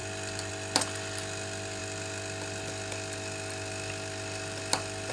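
Steady electrical hum of bench equipment, with a few sharp clicks from a precision crosshead screwdriver working the small screws of an iPod Nano's metal shield, about half a second in and near the end.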